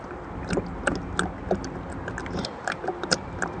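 Engine oil pouring out of a jug through a plastic funnel into a Ford Duratorq DI diesel's oil filler, glugging with irregular soft clicks.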